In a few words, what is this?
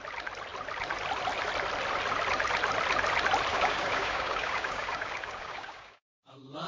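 water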